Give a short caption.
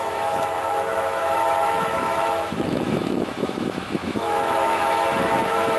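A Nathan K-5LAR24 five-chime air horn on a CSX freight locomotive sounds long blasts as the train approaches.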